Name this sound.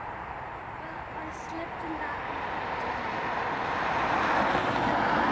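jet engine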